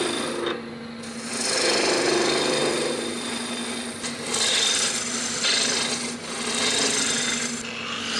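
Turning gouge cutting a pale hardwood blank spinning on a wood lathe: a rough, hissing rasp that swells and eases with each pass, dropping out briefly about half a second in, over the lathe's steady hum.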